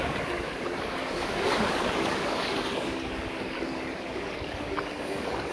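Sea surf washing and breaking in the shallows, a steady rushing wash, with wind rumbling on the microphone.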